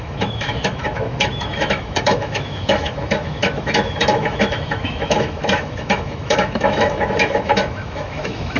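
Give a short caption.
Metal hand tools clicking and clinking in irregular, sharp ticks as a wrench works a bolt down in a car's engine bay.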